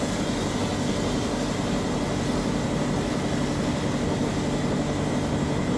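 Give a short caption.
High-pressure washer running: a steady pump drone under the hiss of the water jet spraying onto a scooter's bodywork and the wet floor.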